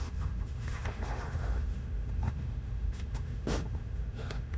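Hand-stitching thin, flexible leather with artificial sinew: faint rustling and scratching of the leather as the needle and sinew are drawn through the stitch holes, with small scattered clicks and one sharp click about three-quarters of the way through.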